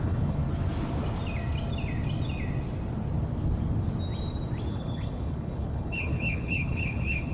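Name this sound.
bird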